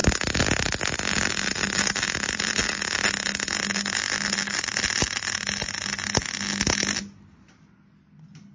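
MIG welder arc crackling steadily while a seam weld is run around a steel exhaust pipe joint, cutting off suddenly about six and a half seconds in.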